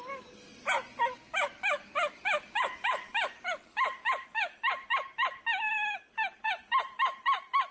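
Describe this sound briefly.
Shiba Inu dog giving two long, high-pitched yowling barks.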